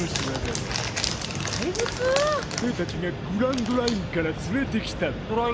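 Anime dialogue from the episode's soundtrack, characters talking at a lower level than the reactor's voice, with scattered faint clicks in the first half.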